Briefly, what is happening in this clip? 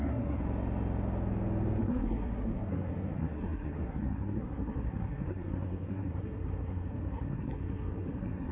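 Motorcycle engine running steadily on the move.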